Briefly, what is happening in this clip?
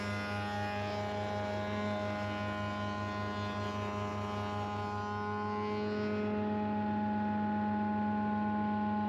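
Sedgwick spindle moulder running with a steady hum.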